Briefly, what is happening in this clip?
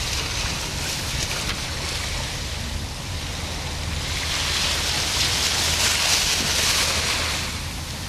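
Small waves washing up a sandy beach.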